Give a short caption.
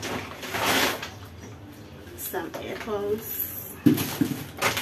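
Plastic shopping bag rustling and crinkling in irregular bouts as groceries are pulled out of it.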